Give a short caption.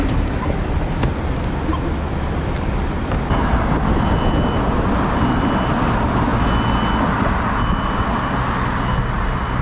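City street traffic: vehicles running past and a low steady engine hum.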